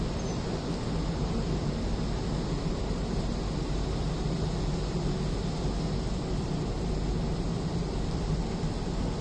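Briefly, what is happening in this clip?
Heavy rain falling steadily, with the low rumble of the train's coaches rolling slowly out of the station, heard from an open coach doorway.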